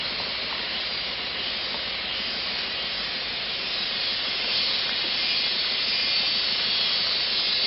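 A steady high hiss that grows louder about four seconds in, with a few faint clicks.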